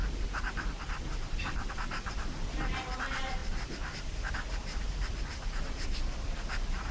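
Pencil scratching on lined notebook paper in many quick, short strokes.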